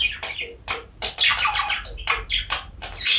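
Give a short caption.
Budgerigars chattering in short runs of quick chirps and warbles.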